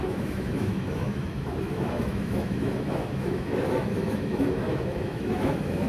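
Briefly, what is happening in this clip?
A freight train of covered hopper wagons rolling steadily past at close range. The wheels rumble on the rails, with scattered sharp clicks as they cross rail joints.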